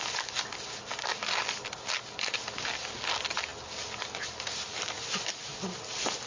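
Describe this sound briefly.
Dry fallen leaves crunching and rustling in quick, irregular crackles as a corgi digs and shoves a plastic flying disc through them.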